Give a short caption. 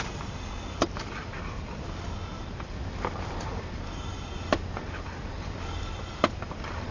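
Compressed air fed from an air line through a clip-on chuck into a motorhome's front suspension airbag, inflating it so the bag takes shape in the coil spring. A steady low hum runs throughout.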